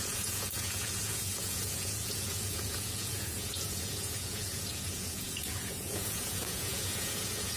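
Bhatura deep-frying in hot oil in a kadai: a steady, faint sizzle with a few small pops now and then.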